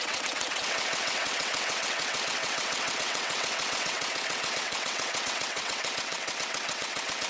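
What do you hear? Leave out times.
Hand-cranked 9mm Gatling gun firing a long, continuous string of rapid shots. A few ragged shots start it.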